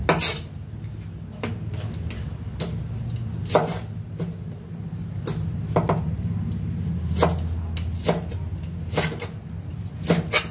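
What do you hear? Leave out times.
Kitchen knife slicing cooked meat on a wooden cutting board.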